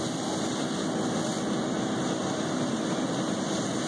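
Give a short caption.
Fire engine's diesel running steadily at pumping speed to supply the hose lines, a constant engine drone with a steady hum.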